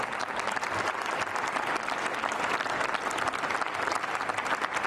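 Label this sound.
applause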